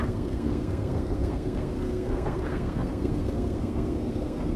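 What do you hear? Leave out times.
Minimax 1100R ultralight's engine and propeller running steadily off idle during an engine break-in run, heard from the open cockpit.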